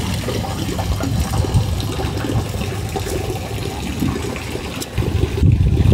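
Water trickling steadily into a fish tank, with a louder low rumble near the end.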